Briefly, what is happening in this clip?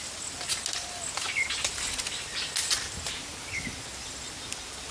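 Outdoor ambience of wildlife calls.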